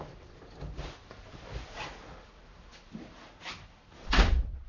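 A door shutting with a heavy thud about four and a half seconds in, after a few lighter knocks and bumps.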